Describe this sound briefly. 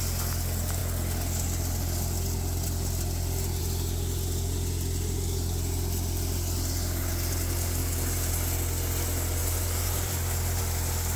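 Tractor-driven multicrop three-fan thresher running steadily while threshing chickpea plants: a loud, even low drone of the engine and machine with a hiss over it, unchanged throughout.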